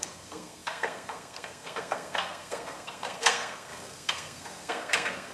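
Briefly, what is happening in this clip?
Wiring harness being fished through the bare sheet-metal trunk lid of a 2007 Honda Civic Si: irregular rustles, light clicks and knocks of the plastic-clipped harness against the panel.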